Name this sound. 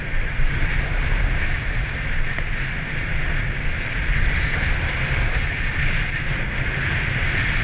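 snowboard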